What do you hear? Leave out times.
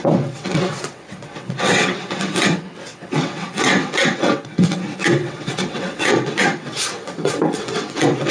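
Wooden hand plane being pushed along a wooden board in repeated strokes, its blade shaving the wood with a rasping hiss and taking curled shavings.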